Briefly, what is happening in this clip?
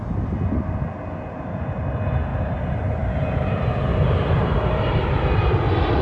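Twin-engine cargo jet's turbofan engines on landing approach, a steady rumble with a whine that grows louder as the plane nears overhead.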